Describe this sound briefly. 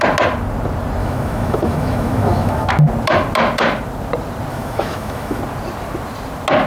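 Steel-headed hammer knocking on wood, driving the tenons of a wooden frame home into their mortises, in several bursts of quick knocks.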